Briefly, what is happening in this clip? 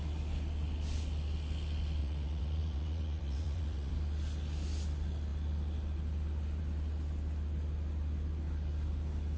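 WDG-3A ALCO diesel-electric locomotive's 16-cylinder engine running with a steady, heavy low drone while shunting a coach.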